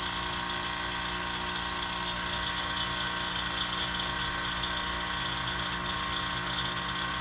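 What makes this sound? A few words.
heat pump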